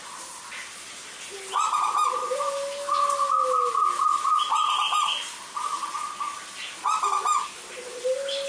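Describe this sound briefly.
Zebra doves (perkutut) cooing: repeated phrases of rapid staccato coos, with a lower rising-and-falling coo several times and short higher chirps between the phrases.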